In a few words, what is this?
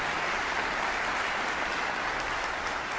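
audience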